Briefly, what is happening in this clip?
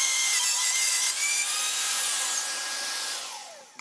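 Handheld router running and cutting a notch in a melamine-faced chipboard panel along a plywood template, its high whine dipping and recovering as the bit takes load.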